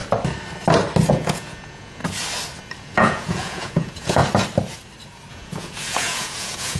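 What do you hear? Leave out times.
Rolling pin rolling small pieces of panzerotti dough flat on a floured surface: irregular knocks as the pin is set down and moved, with soft rubbing sounds in between.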